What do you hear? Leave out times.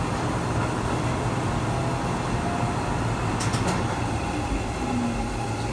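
Diesel railcar running along the track, heard from inside the car: a steady low engine hum and wheel noise.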